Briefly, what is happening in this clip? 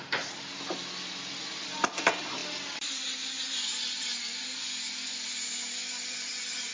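A few sharp knocks from handling the wooden slab.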